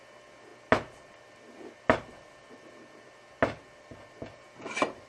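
Hand arbor press being worked to press an oil-impregnated bronze sleeve bushing into a lathe countershaft bracket, giving about six sharp metal clunks at irregular intervals as the lever is pulled.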